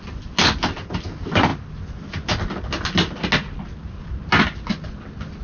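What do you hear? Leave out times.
Plastic shrink wrap crinkling and tearing as it is pulled off a large cardboard box.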